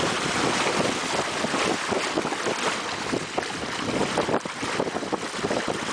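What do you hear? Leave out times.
Water rushing and splashing along the hulls of a Warren Lightcraft Little Wing sailing trimaran going to windward, mixed with steady wind buffeting the microphone. A continuous, loud rush with small irregular splashes throughout.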